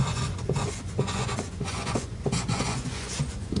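HB graphite pencil writing a short word by hand on a paper worksheet: a quick run of short, faint scratching strokes.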